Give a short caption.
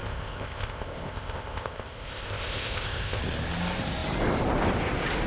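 Off-road vehicle driving on a trail.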